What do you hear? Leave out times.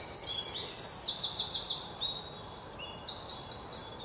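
Small birds chirping in quick repeated trills.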